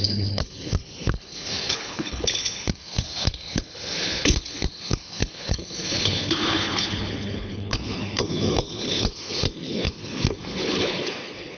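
Claw hammer striking a hand chisel in rapid, irregular blows, two or three a second, as the chisel chips ceramic wall tiles off their adhesive, with tile pieces cracking and clinking as they break away.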